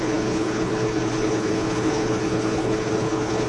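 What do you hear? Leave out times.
Steady electrical hum from running lab equipment, two held tones over a faint hiss, unchanging throughout.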